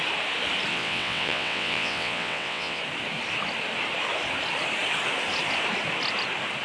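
Steady wash of surf along the shore, with faint short high chirps from the sand martin colony scattered through it.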